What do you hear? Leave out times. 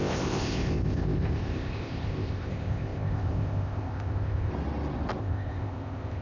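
A car driving past close by.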